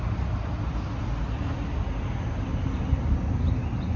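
Steady low outdoor rumble without clear events, with a faint even hiss over it.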